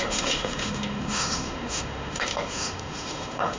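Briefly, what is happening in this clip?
Stainless steel kitchenware being handled: a few sharp clinks and knocks of bowls, mixer-grinder jar and utensils, with brief scraping between them, as jaggery goes into the steel mixer jar for grinding.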